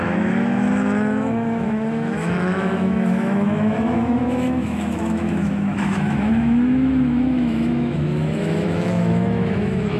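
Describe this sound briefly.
Several everyman-class (jokamiehenluokka) race car engines revving hard together, their pitch repeatedly climbing and dropping as the cars race past.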